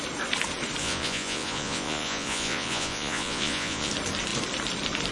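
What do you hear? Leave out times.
Steady rain falling.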